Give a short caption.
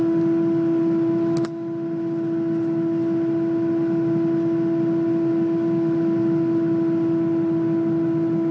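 Loud steady hum inside the cabin of an Airbus A330-200 climbing after takeoff: one unwavering tone with fainter overtones over the rush of engine and airflow noise.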